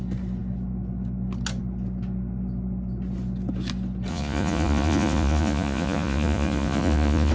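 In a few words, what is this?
sewing machine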